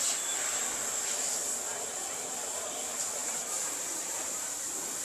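Steady hiss of a gas torch heating a plastic car bumper to reshape and repair it.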